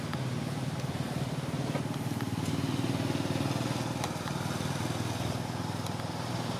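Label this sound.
vehicle engine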